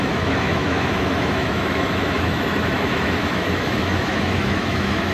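Steady, even rush of waterfall sound played over loudspeakers in a media-art installation, with a faint low hum underneath.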